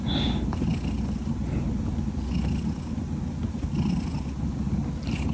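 Domestic cat purring faintly and steadily while lying at rest, a sign of a relaxed, contented cat.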